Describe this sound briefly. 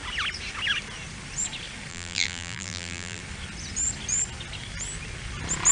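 Wild birds calling in the bush: clusters of short, high chirps and scattered harsher calls repeat throughout, over a steady low background rumble.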